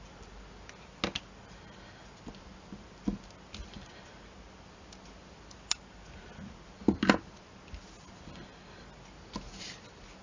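Small craft scissors trimming thick cardstock: a few separate, sharp snips and clicks spread over several seconds, the loudest pair about seven seconds in, with light handling of the card between them.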